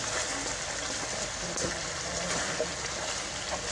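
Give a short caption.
A metal spoon tossing and mixing raw sliced vegetables and chicken pieces with spice paste in a steel pot: a steady rustle of the vegetables, with a few sharp clinks of spoon against pot.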